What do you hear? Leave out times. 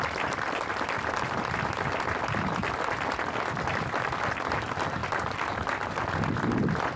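An audience applauding: a few scattered claps.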